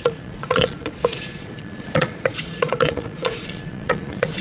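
Metal clinks and knocks from a broken-open, old-style air-conditioning compressor being handled on a workbench: about a dozen irregular sharp clinks, some with a brief metallic ring.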